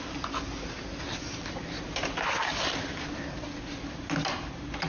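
Clicks and light knocks of doors being handled: a wardrobe door pulled open and a door handle and latch worked. They come in a cluster about two seconds in and again near the end.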